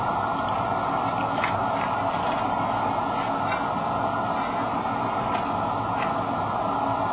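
Steady hiss, with a few faint ticks in the middle.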